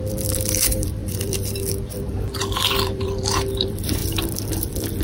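Crisp-crusted roast potatoes being broken apart by hand: faint crackling crunches of the crust, with a couple of sharper cracks about a second in and more crunching midway.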